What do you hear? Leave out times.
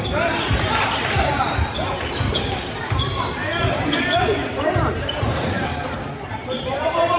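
Basketball dribbling on a hardwood gym floor, with sneakers squeaking and spectators talking and calling out, all echoing in the gym.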